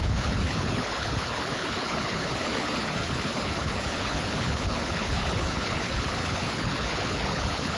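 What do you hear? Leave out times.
Miners Falls, a tall waterfall, pouring down a cliff into the pool below: a steady, even rush of falling water.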